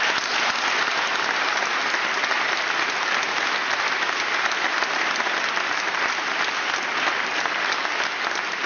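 Audience applauding: dense, steady clapping that starts suddenly.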